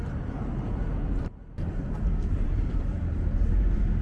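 Steady low rumble of outdoor city ambience, with no clear single source. It cuts out briefly about a second in, then comes back slightly louder.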